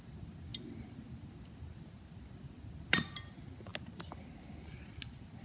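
A few light metallic clinks of steel throwing knives knocking together in the hand. The sharpest comes about three seconds in and rings briefly, over a low rumble of wind on the microphone.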